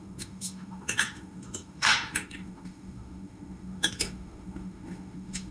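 Eating sounds: spoon and fork clicking against a plate, with close chewing and mouth noises. There are several short clicks, the loudest about two seconds in.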